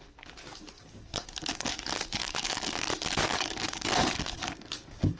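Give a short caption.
Foil trading-card pack wrappers crinkling and tearing as the packs are opened and pulled apart by hand.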